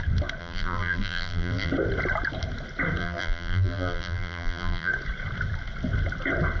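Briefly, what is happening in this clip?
Underwater sound picked up by a submerged action camera: a low, muffled surge of moving water with frequent irregular clicks and taps.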